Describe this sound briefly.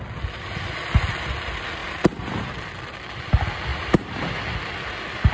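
Aerial fireworks shells bursting overhead.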